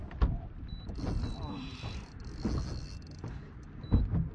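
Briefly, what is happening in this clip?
Spinning reel working against a hooked fish: short high whirs of line pulling off the drag several times, with the reel being cranked between them, over irregular dull thumps.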